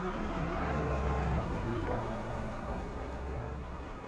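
Low rumble of road traffic, swelling as a vehicle goes by and easing off toward the end.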